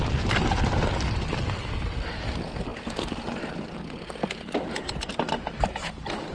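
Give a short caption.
Mountain bike riding fast down a dirt woodland trail.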